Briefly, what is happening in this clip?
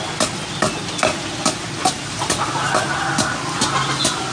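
Wooden pestle pounding garlic in a wooden mortar.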